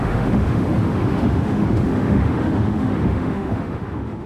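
Storm wind and heavy rain rushing around a vehicle on the road: a dense, deep, rumbling rush that fades away over the last second or so.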